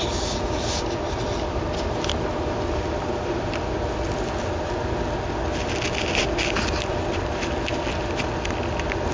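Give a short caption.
A steady mechanical hum, as from a household appliance or fan.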